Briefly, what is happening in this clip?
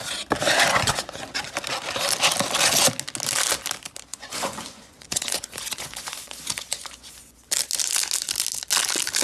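Plastic wrapping of a trading-card blaster box and its card packs being torn open and crinkled in irregular rustling spells.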